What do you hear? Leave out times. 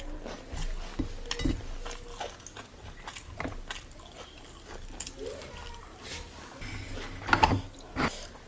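Close-miked eating: a person chewing mouthfuls of rice and mutton curry eaten by hand, with many short smacks and clicks of the mouth.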